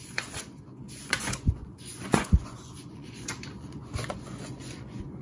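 Pages of a thick paperback question book being turned and smoothed flat on a desk: a string of short papery rustles and light taps, the loudest about one and a half to two and a half seconds in.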